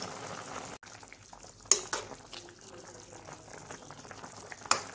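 Pot of fish broth with tomatoes and green chillies boiling steadily, bubbling. Two short knocks, about two seconds in and near the end, from a metal slotted spoon touching the pot.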